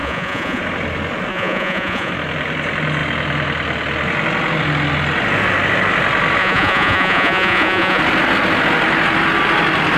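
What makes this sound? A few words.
truck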